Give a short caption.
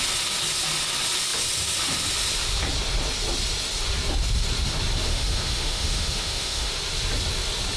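ALCO 2-8-0 steam locomotive standing under steam.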